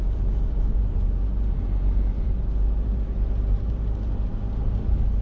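Steady low rumble of a car on the move, heard from inside the cabin: engine and road noise.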